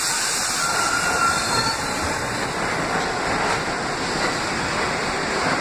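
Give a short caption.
New York City Subway R62-series train pulling out of an underground station.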